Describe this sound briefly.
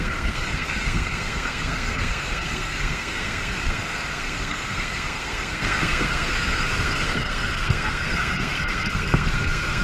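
Boat underway: steady engine noise and rushing water from the wake, with wind on the microphone.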